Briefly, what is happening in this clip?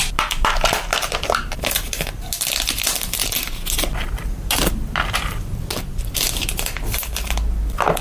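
Close-up handling of plastic food boxes and bags: many sharp clicks and taps of plastic lids and containers, with small dry hamster treats rattling and being scooped into a glass dish.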